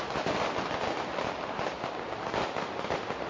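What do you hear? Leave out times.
Ground fireworks crackling.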